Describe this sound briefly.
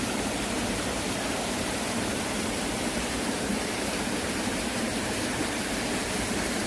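Small mountain stream running over rocks: a steady rushing of water.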